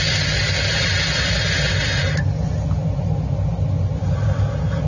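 Steady hiss of a long draw through a vape tank with the coil firing at 70 watts, cutting off sharply about two and a half seconds in. A faint exhale follows near the end.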